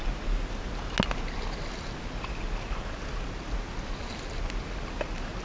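Kayak paddle strokes dipping and splashing in river water, with a low steady rumble underneath. One sharp, loud knock comes a little under one and a half seconds in.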